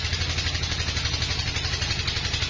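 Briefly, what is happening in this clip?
Band sawmill running through a thick hardwood log: a steady, loud machine hum with a hiss of the blade cutting.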